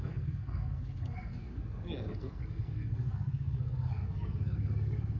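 Background chatter of several people's voices, none close, over a steady low rumble.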